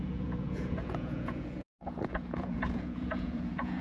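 Steady low mechanical hum with a few light clicks and knocks. It cuts out completely for a moment just under two seconds in, then carries on.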